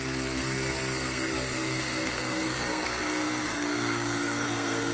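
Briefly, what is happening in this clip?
Pulling truck's engine running flat out under load during a truck pull.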